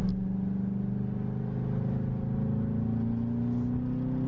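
Cabin sound of a 2021 Volkswagen Jetta GLI's 2.0-litre turbocharged four-cylinder pulling under acceleration in sport mode. The engine note climbs slowly and steadily, then drops suddenly right at the end as the gearbox shifts up.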